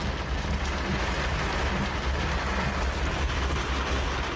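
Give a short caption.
Torrential rain pelting a car's roof and windscreen, heard from inside the cabin as a loud, unbroken hiss over a steady deep rumble of the car on the road.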